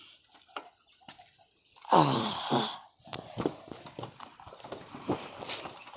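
An animal's cry about two seconds in, falling in pitch and lasting under a second, followed by a run of light clicks and knocks.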